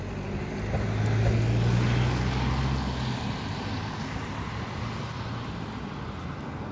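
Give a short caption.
A car driving past on a wet street.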